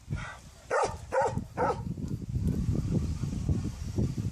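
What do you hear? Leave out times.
Dog barking in runs of two to five sharp barks.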